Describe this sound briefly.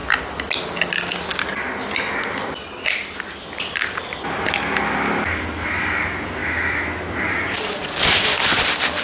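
Eggs being cracked one after another into a glass baking dish: a run of short, sharp shell cracks and taps.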